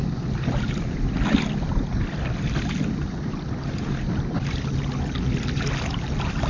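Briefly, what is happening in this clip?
Water against the hull of a Hobie Outback pedal kayak under way on calm water: soft, scattered ripples and splashes over a steady low rumble.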